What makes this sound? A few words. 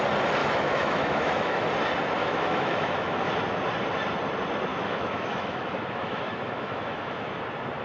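helicopter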